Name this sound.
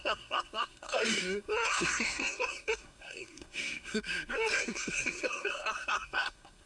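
voice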